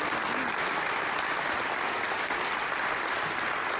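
Audience applause: many people clapping steadily in a dense patter.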